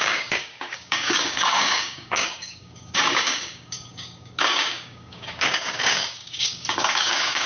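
Stainless steel flatware clinking and clattering as handfuls of forks, spoons and knives are gathered and set down on a countertop, in a series of short bursts with brief pauses between.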